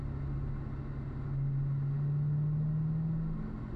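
Chevrolet Corvette Z06's supercharged V8 heard from inside the cabin, pulling steadily at low revs on part throttle. Its drone swells about one and a half seconds in and eases off near the end.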